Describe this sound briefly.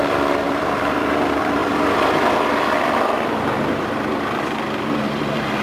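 Helicopter hovering low overhead, its rotor and engine running steadily, with voices underneath.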